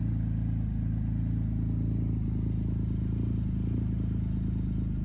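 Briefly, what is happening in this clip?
Can-Am Spyder three-wheeler's three-cylinder engine idling steadily and loud through its exhaust.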